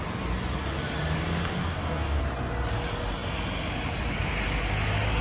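City street traffic noise: vehicles passing in a steady low rumble that grows a little louder near the end as one passes close.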